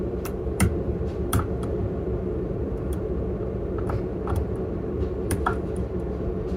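Small, sharp metallic clicks of a flag pick working the pins of a TESA TK100 dimple lock cylinder under tension, about ten scattered irregularly over several seconds, the loudest a few near the start and a pair near the end, over faint room hum.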